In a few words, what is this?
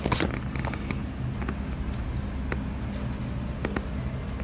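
cat paws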